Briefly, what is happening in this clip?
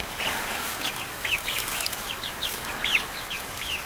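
A flock of young chickens peeping: many short, high chirps scattered steadily and overlapping, faint.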